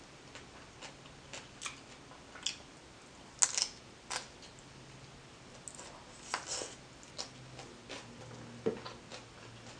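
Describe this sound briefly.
Chewing fried ramen noodles, with scattered short clicks of chopsticks against a bowl and wet mouth sounds.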